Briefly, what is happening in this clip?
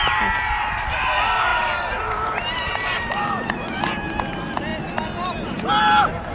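Cricket players shouting and cheering in celebration as the match is won, several voices calling over one another.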